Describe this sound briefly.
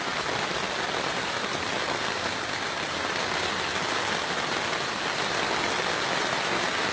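Heavy rain pouring down in a steady, dense downpour.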